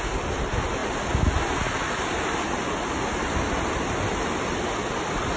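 River rapids rushing steadily over rocks, mixed with wind buffeting the microphone in low gusts, one stronger gust about a second in.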